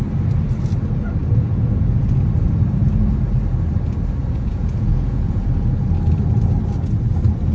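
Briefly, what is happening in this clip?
Steady low rumble of engine and road noise inside the cabin of a moving car.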